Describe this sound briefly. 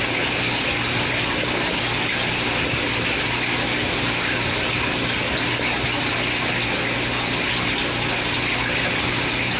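Steady trickle of running water with a low steady hum underneath.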